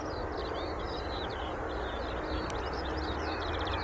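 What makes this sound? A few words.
jet airliner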